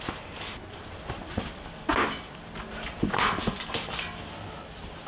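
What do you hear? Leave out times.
Irregular small metal clinks, clicks and knocks of bicycle parts and hand tools being handled and set down on a workbench during assembly.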